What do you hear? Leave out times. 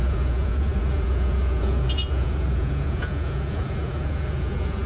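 Asphalt finisher's diesel engine running steadily with a low hum and machinery noise.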